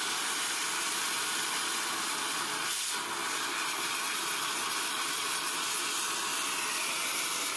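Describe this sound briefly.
Gas torch flame hissing steadily as it melts silver in a crucible, a broad even rush.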